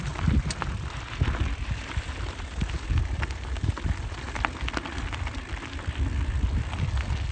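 Handcycle rolling along a rough mountain-bike trail: a steady crackling crunch of tyres on the track, with scattered clicks and rattles, over an uneven low rumble.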